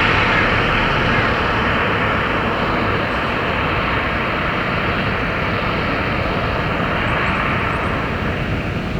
Sound effects > Vehicles
Cars drive past on a road.